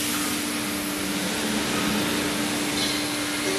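ELECNC6090 CNC router's spindle motor running freely with no workpiece under the bit: a steady low whine over a loud, even airy hiss.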